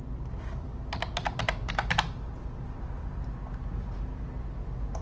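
Typing on a computer keyboard, entering a number into a spreadsheet: a quick run of about ten keystrokes a little over half a second in, then a few single clicks near the end, over a low steady hum.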